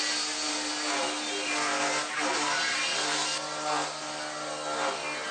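Genmitsu PROVer CNC router cutting into a wooden board, its spindle humming steadily while the cutting noise swells and fades as the bit moves through the wood. A shop vacuum runs steadily behind it, pulling dust out of the sealed enclosure.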